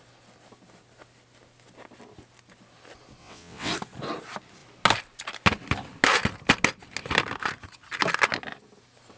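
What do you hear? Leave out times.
Polyester fiberfill being pushed by hand into a plush stuffed toy: soft, intermittent rustling and handling noise.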